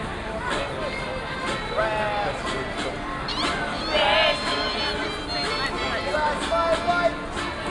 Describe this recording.
(binaural), one of many street bands performing around the Trastevere district in the evening, entertaining tourist and locals who crowd the nearby restaurants and cafes at that time of the day.